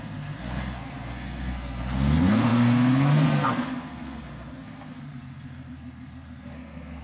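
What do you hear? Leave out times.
Jeep TJ Wrangler engine crawling a rutted four-wheel-drive climb, running low and steady between revs.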